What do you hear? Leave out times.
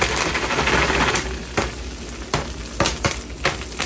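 Jiffy Pop popcorn popping in its foil-covered pan over a gas burner: irregular sharp pops, one after another.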